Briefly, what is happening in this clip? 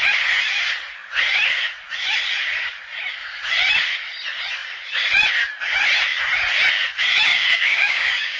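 Gang-gang cockatoo calling over and over with harsh, rasping creaks.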